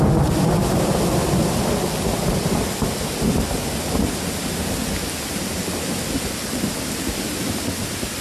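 A thunderclap over steady rain: a loud rumble breaks just after the start, with a few crackles, and dies away over the next few seconds, leaving the rain.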